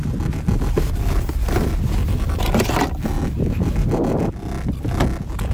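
Wind rumbling on a body-worn action camera's microphone, with irregular scrapes and knocks from gear being handled.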